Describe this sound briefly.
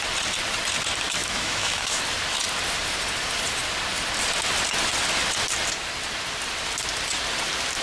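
Carving knife whittling a zelkova wooden spoon by hand: a run of short, irregular cutting clicks and scrapes as shavings come off the wood.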